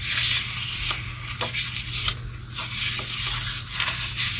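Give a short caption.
Pages of a handmade journal of cardstock and mixed-media paper being turned by hand: faint paper rustling with a few soft flicks, over a low steady hum.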